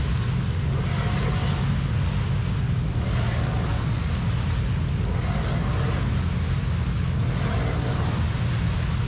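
Side-by-side UTV on tall paddle-style mud tires churning through a deep mud hole: a steady low engine drone with surges of revving about every two seconds as the tires throw mud and water.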